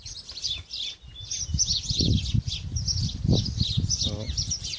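Songbird singing: a continuous run of rapid, high chirping notes, with irregular low rumbles underneath.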